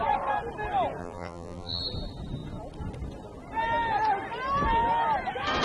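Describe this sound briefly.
Players and spectators shouting and calling out during live play, many voices overlapping.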